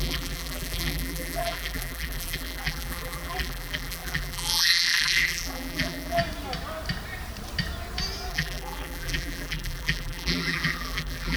Goetlijfstraat, Den Haag, Nederland - Buitenplaats Oostduin
General atmosphere with kids and construction work.
Binaural recording.